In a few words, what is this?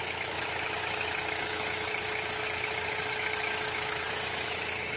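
diesel engine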